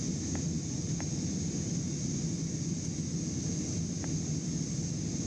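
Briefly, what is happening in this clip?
Airliner cabin noise during the climb: a steady low rumble of the engines and rushing air, with a thin high whine above it.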